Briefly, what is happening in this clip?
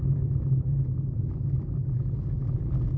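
Steady low rumble of a car on the move, heard from inside the cabin: engine and road noise, with a few faint ticks.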